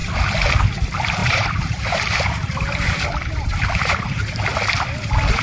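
Water splashing again and again as a cord is hauled in hand over hand through shallow water, a splash about every second, over a steady low rumble.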